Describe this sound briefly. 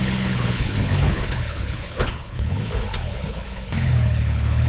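A 1995 Toyota 4Runner's engine revving up and down under load as the truck crawls over rocks.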